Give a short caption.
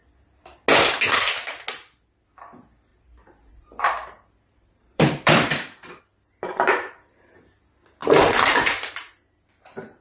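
Aluminium drink cans being crushed one after another in a homemade wooden lever can crusher.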